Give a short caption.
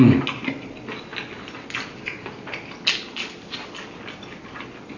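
Close-up eating sounds: mouth chewing with scattered sharp clicks of a fork against a plate.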